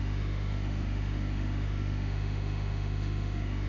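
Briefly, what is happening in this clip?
Honda Civic's turbocharged four-cylinder engine idling steadily through a newly built 2.5-inch exhaust with a muffler.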